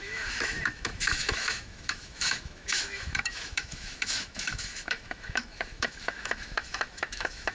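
Hand tools tapping and knocking at building work: quick, irregular sharp clicks, several a second.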